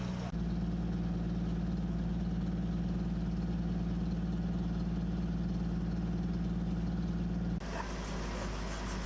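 4x4 engines idling in a steady low drone, heard in three shots. In the middle shot, taken low beneath a parked vehicle, the drone is steadier and a little louder. Near the end, close to the white 4x4's open engine bay, a fast, even ticking joins the idle.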